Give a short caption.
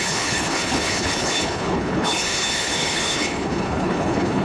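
Freight train cars rolling past: tank cars, boxcars and covered gondolas, with a steady rumble of wheels on rail and high wheel squeals that come and go.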